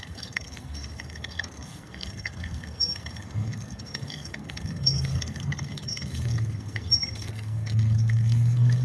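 A bicycle in motion, rattling and clicking lightly, with a brief high squeak about once a second. A low rumble grows louder over the second half.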